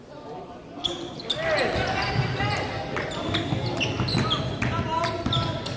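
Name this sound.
basketball game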